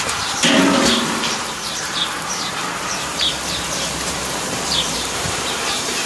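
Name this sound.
dough slapping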